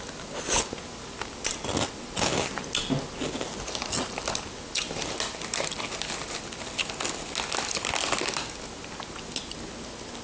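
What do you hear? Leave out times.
Crunching and chewing of Flamin' Hot Cheetos, in several bursts of crisp crackling bites with quieter stretches between.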